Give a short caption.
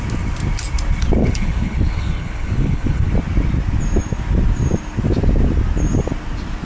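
A .22 FX Dreamline PCP air rifle firing.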